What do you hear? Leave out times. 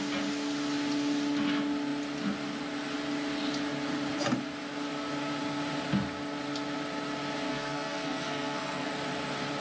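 A small pump or compressor runs with a steady hum under a hissing spray as a refrigerator condenser coil is washed out over a sink.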